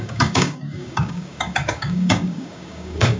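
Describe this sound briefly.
Typing on a computer keyboard: irregular bursts of key clicks, some strokes louder than others, as a sentence is typed out.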